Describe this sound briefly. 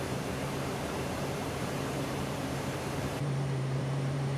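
Twin turboprop engines of a Short C-23B Sherpa droning steadily in cruise, heard from inside the aircraft, with a strong low propeller hum under a dense rushing hiss.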